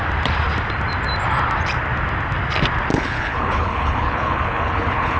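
Steady outdoor background noise with a low rumble, broken by a few sharp knocks; the loudest is a single pop about two and a half seconds in.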